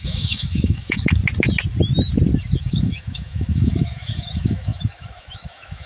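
Donkey grazing on dry grass, cropping and chewing: a quick run of crisp crunches about half a second in, over a low wind rumble, with faint bird chirps.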